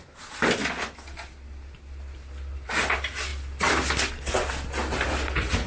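Irregular scuffs and crunches of footsteps on a floor littered with dead leaves and debris, a few seconds apart, over a low steady hum.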